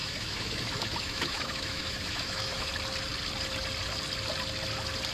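Water trickling steadily, with a faint steady hum coming in about halfway through.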